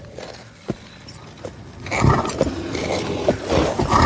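Heavy, slow hoofbeats of a horse stepping close, as film sound. Nearly quiet for the first two seconds, then a low thud about two seconds in and a louder one near the end.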